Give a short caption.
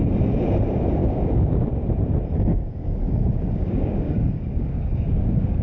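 Airflow buffeting a GoPro camera's microphone in paragliding flight: a loud, fluctuating rumble of wind noise.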